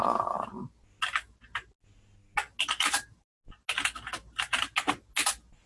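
Computer keyboard typing, in several short bursts of keystrokes.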